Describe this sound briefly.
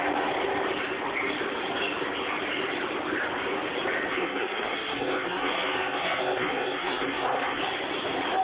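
Steady rushing hiss of aquarium water and air bubbles, with faint indistinct voices in the background.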